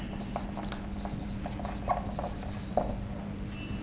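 Dry-erase marker writing on a whiteboard: short, irregular squeaks and scratches of the felt tip against the board.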